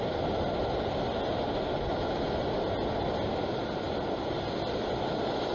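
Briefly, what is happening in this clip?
Ocean surf rushing and washing over a rock ledge in a steady roar.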